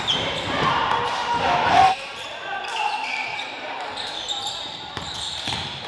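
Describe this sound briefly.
Live game sound in a gym: a basketball bouncing on the hardwood, sneakers squeaking and indistinct voices echoing in the hall.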